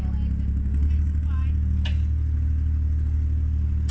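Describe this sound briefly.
Narrowboat diesel engine running steadily under way.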